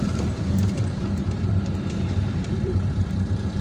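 A car engine running steadily at low speed, heard from inside the car as it moves slowly, with a steady low hum.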